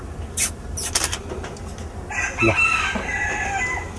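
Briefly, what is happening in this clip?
Birds calling.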